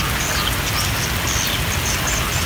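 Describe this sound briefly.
Steady rain, with runs of rapid, high-pitched pulsed animal calls that come and go over the low rush.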